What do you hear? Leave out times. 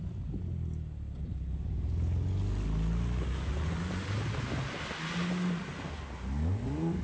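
Audi A7's 3.0-litre V6 through a tuned exhaust with a remote-controlled vacuum valve, revved repeatedly while standing still.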